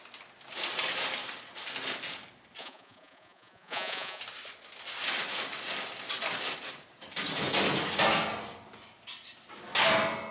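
Metal pull-down door of a post office parcel drop chute being opened and shut as plastic-wrapped mailers are pushed in, with rustling plastic packaging and clattering in irregular bursts. A couple of short squeaks near the end.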